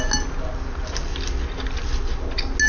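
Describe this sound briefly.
Eating salad.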